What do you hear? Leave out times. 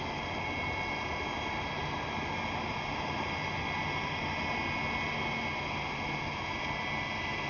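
Underwater ambience: a steady hiss with faint humming tones of a distant boat engine carried through the water.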